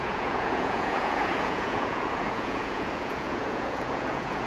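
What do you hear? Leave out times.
Steady city road traffic: cars, taxis and vans passing close by, the noise swelling each time a vehicle goes past.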